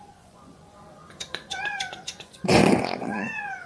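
A cat meowing a few times in the second half, drawn-out calls that fall in pitch, the loudest and harshest about three seconds in.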